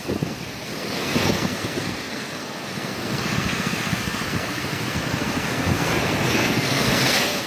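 Rough sea surf breaking and churning into foam close by, with strong wind buffeting the microphone; the rush of water builds through the second half and eases just before the end.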